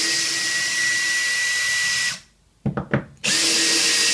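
Cordless drill running in reverse, backing screws out of a wooden block screwed down to the floor. It runs steadily for about two seconds, stops with a few short clicks, then starts a second run about three and a half seconds in.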